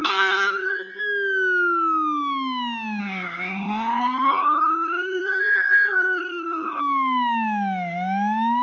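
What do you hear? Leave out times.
Scania fire engine's siren cycling through its modes.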